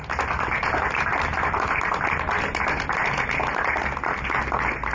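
Audience applauding, a patter of many separate hand claps.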